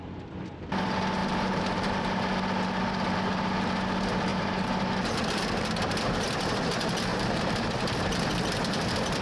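Unimog expedition truck driving on a rough, bumpy dirt road: engine drone and road noise with constant clattering rattles. It comes in abruptly about half a second in, with a steady hum that fades out about halfway, and cuts off just before the end.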